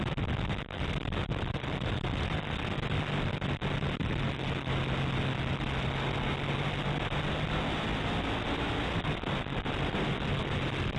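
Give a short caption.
Ducati 888 racing motorcycle's 90-degree V-twin engine running hard at racing revs, recorded by an onboard camera with wind on the microphone. The engine pitch rises and falls with the throttle through the corners. The sound is very loud and saturated.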